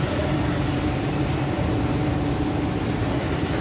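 Palm kernel crushing plant machinery running steadily: a constant mechanical noise with a steady hum.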